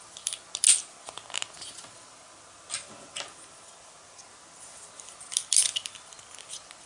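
Plastic Lego pieces clicking as they are snapped and pressed together by hand: one sharp click about half a second in, a few lighter clicks after it, and another cluster of clicks about five seconds in.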